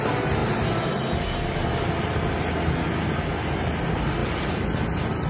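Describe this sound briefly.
Steady running noise of a vehicle travelling along a road: a constant engine drone under a wide hiss of wind and tyres.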